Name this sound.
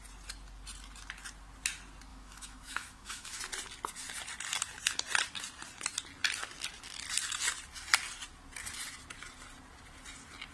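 paper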